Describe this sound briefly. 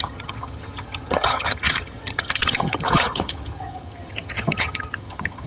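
A rabbit chewing and biting into a hand-held strawberry close to the microphone.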